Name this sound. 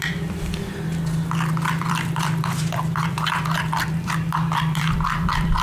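spoon stirring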